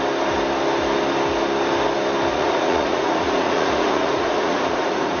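Homemade Herkules 16-cylinder inline engine, built from four Volvo B20 engine blocks, running steadily with an even hum.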